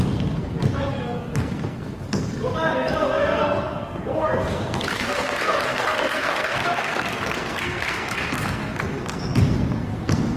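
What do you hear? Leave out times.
A basketball being dribbled and bouncing on a gym's hardwood floor during a youth game, short sharp knocks scattered throughout, under the shouting voices of players and spectators.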